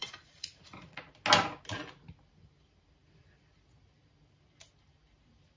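Scissors snipping away rotten tissue from a phalaenopsis orchid's dried roots: a quick run of snips and rustles in the first two seconds, then a single click near five seconds.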